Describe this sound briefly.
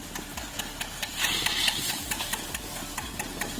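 Peanut-cleaning machine running steadily, with a fast, regular mechanical clatter.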